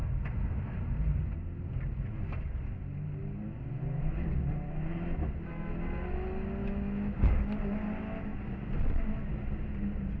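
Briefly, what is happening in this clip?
Subaru Impreza rally car's flat-four boxer engine heard from inside the cabin, revving hard and dropping back again and again through gear changes and corners, over steady road and tyre noise.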